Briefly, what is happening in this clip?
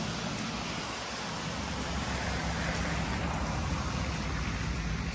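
Steady outdoor street ambience at night: a constant even hiss with a low steady hum beneath it, like distant traffic and machinery.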